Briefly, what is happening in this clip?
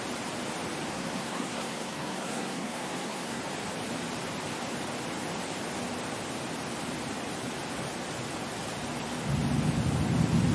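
Heavy rain falling in a steady hiss.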